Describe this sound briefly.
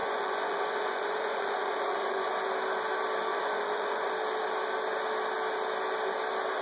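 Small electric blower fans of a homemade tornado machine running steadily.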